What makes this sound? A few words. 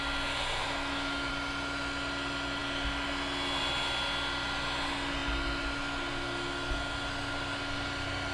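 heat gun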